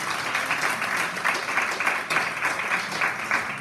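Small seated audience applauding: many hands clapping at once in a dense, even patter.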